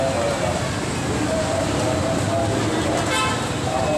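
Busy street noise: a steady wash of traffic with the chatter of passers-by, and a short horn toot a little over three seconds in.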